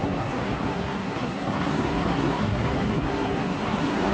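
Ocean surf breaking and washing up a sandy beach in a steady rush, with wind on the microphone.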